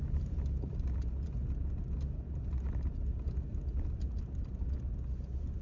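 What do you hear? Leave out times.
Vehicle driving a rough dirt trail, heard from inside the cab: a steady low engine and tyre drone with many small clicks and rattles over the top.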